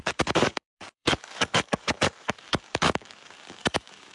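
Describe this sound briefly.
Firecrackers and ground fireworks going off.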